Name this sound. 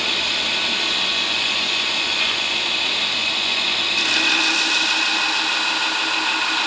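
belt grinder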